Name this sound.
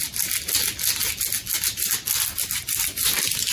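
foil ball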